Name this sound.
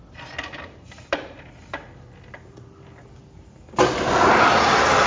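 pressure washer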